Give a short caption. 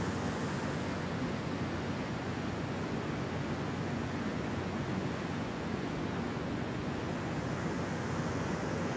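Muddy flash-flood torrent rushing past in a loud, steady, continuous roar of churning water.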